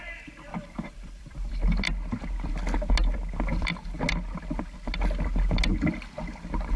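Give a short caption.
Paddling sounds picked up through the hull of a Sun Dolphin Aruba 10 plastic kayak: a steady low rumble of water along the hull.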